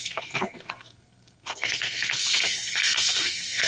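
Hands rubbing and pressing a sheet of paper down onto a gel printing plate, a faint papery rustling with small crackles. It pauses for about a second near the start, then resumes.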